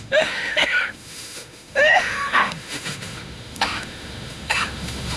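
A man's short grunts and groans, four in all, the loudest about one and a half seconds in, followed by two sharp clicks.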